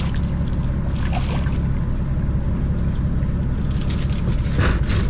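Honda outboard motor running steadily at trolling speed, with a hooked small striped bass splashing at the surface as it is reeled to the boat. The splashing is strongest about four to five seconds in, as the fish is lifted from the water.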